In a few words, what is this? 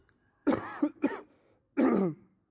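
cough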